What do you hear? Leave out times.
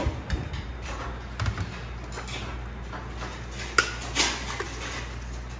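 A metal ladle and ceramic soup bowls clinking and knocking as soup is ladled into the bowls and they are set down on a plastic tray.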